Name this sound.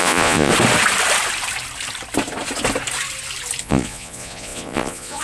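water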